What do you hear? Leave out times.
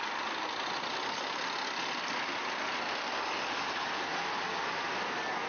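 Ikarus articulated city bus's diesel engine running steadily and loudly as the bus pulls away from the stop.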